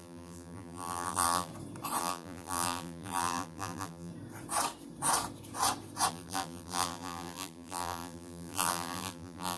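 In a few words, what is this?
knife scraping chalk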